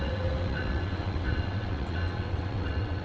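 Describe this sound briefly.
An Amtrak Pacific Surfliner train led by a Siemens Charger diesel-electric locomotive passing close by with a steady rumble, its cars rolling past.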